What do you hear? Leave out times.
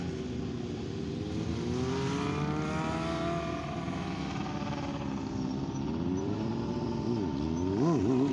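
Sport motorcycle engines revving and passing by as riders do wheelies. The pitch keeps climbing and dropping with the throttle.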